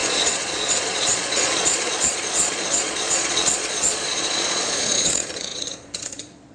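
Electric hand mixer running at speed, its twin wire beaters whipping cream cheese with caramel in a glass bowl, with a quick, regular ticking. It switches off about five and a half seconds in, followed by a few light clicks.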